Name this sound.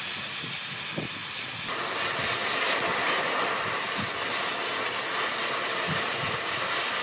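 spray hiss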